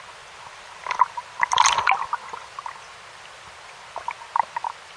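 Water gurgling and bubbling against an underwater camera housing just below the surface: faint scattered gurgles and clicks, bunched about a second or two in and again near the end.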